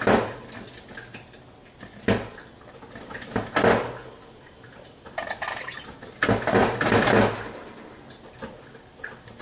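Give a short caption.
Pet budgies pecking and rummaging at a plastic food dish and seed, making irregular sharp clicks and clatters, some in quick clusters.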